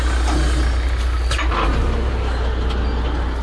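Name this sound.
truck engine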